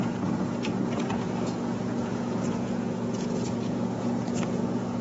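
Scattered light clicks and rustles of hands handling plastic wire harness connectors and a bundle of nylon cable ties, over a steady low hum.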